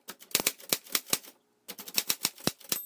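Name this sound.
typewriter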